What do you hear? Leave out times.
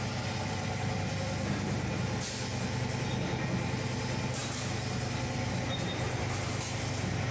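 Powder coating plant machinery running with a steady low drone, with a few brief hissing surges over it.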